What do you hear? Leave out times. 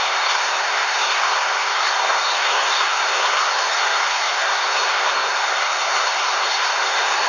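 Steady buzzing of many bees.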